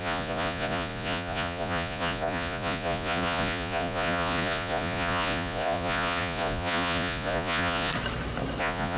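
Rubber spatula folding and scraping thick butter-cake batter around a glass bowl, mixing it until glossy. It makes an irregular run of soft taps and scrapes, with a louder tap a little past the middle.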